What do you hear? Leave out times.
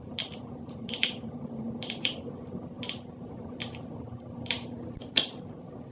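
Small metal eyeshadow pans clicking as they are lifted from a tin and snapped into place in a palette: about fifteen short, sharp clicks at an uneven pace.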